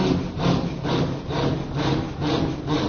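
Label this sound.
chanting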